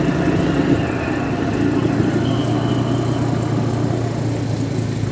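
Engine of a motorodillo rail motor car running steadily under way, its pitch dropping a little about half a second in.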